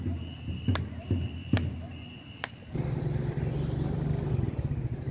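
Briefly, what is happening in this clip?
Ngo longboat crew paddling in rhythm: sharp paddle knocks and splashes with each stroke, crew calls, and a high tone repeated in short pulses that keeps the stroke.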